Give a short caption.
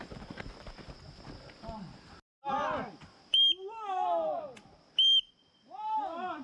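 Running footsteps of a group on a concrete road.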